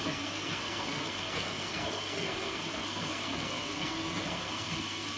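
Steady background hiss with a constant low hum, and faint low sounds that waver in pitch now and then.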